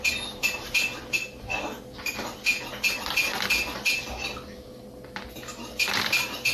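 Kitchen utensils clinking: a run of quick, light taps with a faint metallic ring, several a second, pausing briefly past the middle and then starting again.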